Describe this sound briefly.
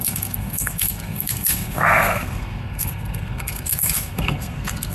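Kapton tape being pried up and peeled off a USB stick's circuit board with a snap-off utility knife blade: a string of small, irregular clicks and crackles.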